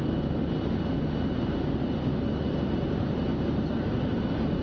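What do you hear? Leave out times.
Steady in-flight airliner cabin noise: the constant rush of engines and airflow over the fuselage, with a faint steady high whine on top.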